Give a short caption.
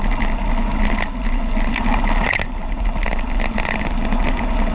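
Wind rushing over the microphone and a mountain bike rattling and crunching down a rough gravel descent, with frequent sharp clicks and knocks.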